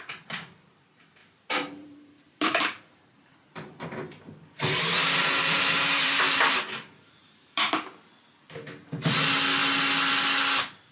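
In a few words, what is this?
cordless drill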